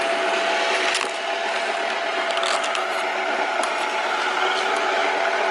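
Robot vacuum cleaner running: a steady motor whir with a constant whine, a sharp click about half a second in and a few lighter ticks later.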